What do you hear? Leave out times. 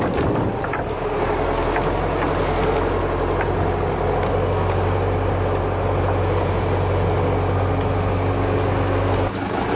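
Off-road vehicle engine running under load over a rough, muddy track, heard from inside the cab along with body rattles. Its note drops and picks up again a couple of times.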